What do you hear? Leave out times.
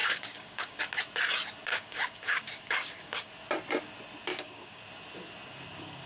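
Metal spoon stirring and scraping a thick glutinous rice flour paste in a small metal pot.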